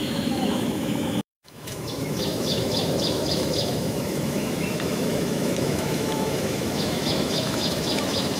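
Outdoor ambience: steady low background noise, broken by a quick run of high, evenly spaced chirps about five a second, heard twice. The sound cuts out completely for a moment about a second in.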